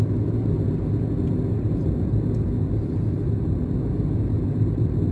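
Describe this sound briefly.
Car driving along an asphalt road, heard from inside the cabin: a steady low rumble of engine and tyre noise.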